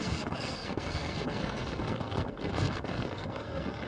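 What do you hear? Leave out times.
Honda CX500 liquid-cooled V-twin motorcycle cruising at steady speed, its engine running under a constant rush of wind and road noise.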